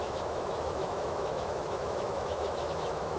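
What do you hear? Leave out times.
A flock of common redpolls twittering, faint bursts of quick buzzy calls coming and going over a steady low background rumble.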